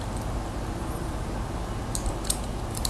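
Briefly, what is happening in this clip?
Folding bicycle multi-tool's hex key tightening the bolt of a platform adapter on a Shimano SPD pedal: scattered sharp metallic clicks and clinks from the tool.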